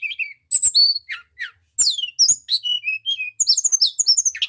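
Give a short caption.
Male hill blue flycatcher (tledekan) singing: a long run of fast, varied whistled phrases of rising and falling slides and trills, broken by short pauses, with a few sharp clicks between phrases.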